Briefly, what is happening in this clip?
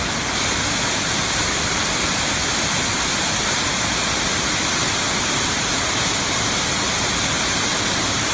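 Waterfall in spate, brown floodwater pouring over a rocky fall into a churning pool: a steady, unbroken rush of water.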